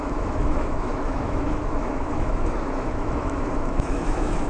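Steady rushing noise of wind buffeting the microphone while a mountain bike is ridden, with a faint, even low hum underneath.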